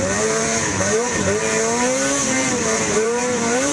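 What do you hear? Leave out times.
Lynx RS snocross snowmobile engine racing, heard from on board the sled.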